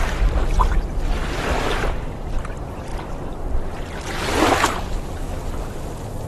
Soundscapes > Nature
Soft Waves On A Sand Beach Slowly Getting Stronger
Recorded with Zoom H6 XY-Microphone. Location: Aegina / Greece; placed on the beach near the waves
field-recording, beach, water, waves, nature, sea, ocean, sand